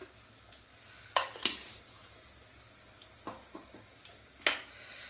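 About half a dozen light clicks and knocks of kitchen utensils being handled beside the stove, over a faint steady background.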